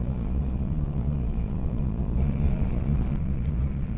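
Steady low rumble of a Tokaido Shinkansen train heard inside the passenger cabin, with a constant low hum and a faint high whine.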